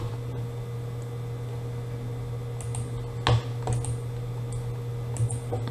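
A few sharp clicks of a computer keyboard and mouse about halfway through and again near the end, over a steady low electrical hum.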